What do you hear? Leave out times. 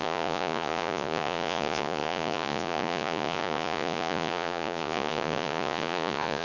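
Subway train running along the track, heard from inside the car: a steady rolling rumble with the clickety-clack of wheels over rail joints.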